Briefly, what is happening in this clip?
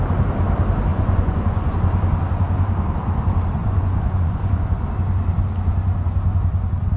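Street traffic: cars passing along a town street, their tyre and engine noise swelling and fading over a steady low rumble.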